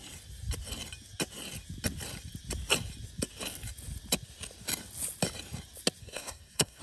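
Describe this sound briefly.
Hard objects clinking and scraping against each other in many sharp, irregular clicks and knocks.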